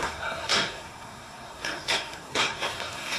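Handling and footstep knocks as a man gets up from a wheeled office chair and walks off across a concrete shed floor: a handful of sharp, uneven knocks and taps, the loudest about three-quarters of a second in and right at the end.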